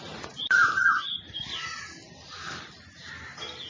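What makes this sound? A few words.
bird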